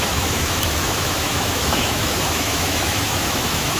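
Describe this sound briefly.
High-running mountain stream rushing over boulders: a steady, even rush of water.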